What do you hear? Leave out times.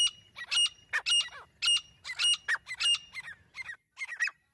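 Grey francolin calling.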